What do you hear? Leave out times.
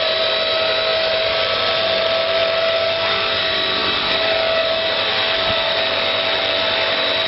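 Electric motor and rotor of a small RC Bell UH-1 Huey model helicopter whining steadily in flight, its pitch wavering slightly.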